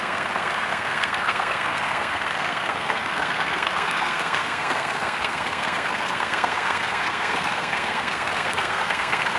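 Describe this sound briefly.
Hundreds of catfish thrashing and splashing in shallow water as they crowd onto a heap of feed: a feeding frenzy. The splashing is a steady, even churning with no pauses.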